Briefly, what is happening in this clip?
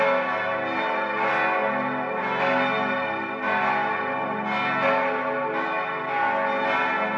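Five church bells, tuned a°, c♯¹, e¹, f♯¹ and a¹, swinging together in a full peal. Their strikes overlap in a continuous, unbroken ringing.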